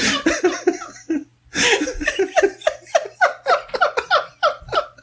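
People laughing hard in a quick run of repeated ha sounds, breaking off for breath about a second in, then laughing again.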